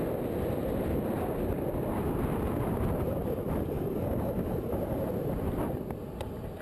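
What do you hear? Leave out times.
Longboard wheels rolling fast on asphalt during a downhill run.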